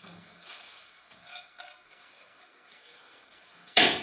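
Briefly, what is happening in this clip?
Rice being tipped from a bowl into a pot of boiling water, a hissing, pattering pour.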